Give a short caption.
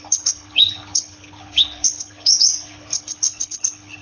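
Caged male sunbird (the 'kolibri ninja' of Indonesian bird-keepers) singing non-stop.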